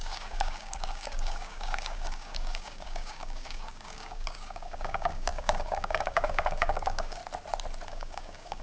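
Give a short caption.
Silicone-coated wire whisk beating egg yolks and sugar in a glass bowl: a fast, rhythmic wet swishing with many light clicks.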